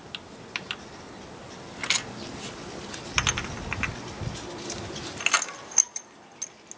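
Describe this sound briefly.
Metal hand tools clinking and clicking as a spark plug socket and wrench are worked in a motorcycle engine's plug hole. The sharp metallic clicks come in irregular runs, with a light ringing during the first run.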